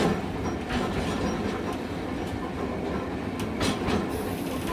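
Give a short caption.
Hankai Tramway streetcar running along the track with a steady rumble.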